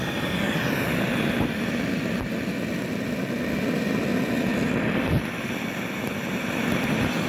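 Handheld gas torch burning with a steady roar, its flame directed into the aluminium cylinder head around a valve guide to heat it for changing the guide. A single sharp knock about five seconds in.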